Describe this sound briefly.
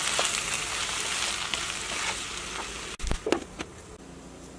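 Chopped vegetables and potatoes sizzling in a skillet while being stirred with a wooden spoon.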